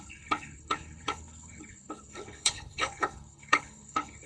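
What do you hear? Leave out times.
Metal clinks and taps of a combination wrench on the centre bolts of a Nissan RE10 diesel engine's oil filter canisters as they are tightened, irregular and sharp, over a faint steady high-pitched whine.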